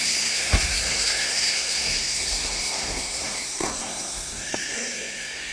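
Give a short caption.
A steady hiss that wavers slowly in pitch, with a few soft thumps and knocks scattered through it.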